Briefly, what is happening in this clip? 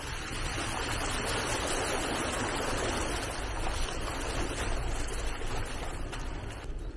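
Rumble of an SUV driving slowly along a dirt road, with wind buffeting the microphone.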